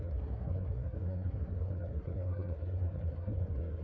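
Patrol vessel's engines running steadily alongside the quay: a deep, even rumble with a thin steady tone above it.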